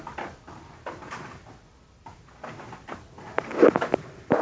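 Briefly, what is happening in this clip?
Scattered light knocks and clicks of handling.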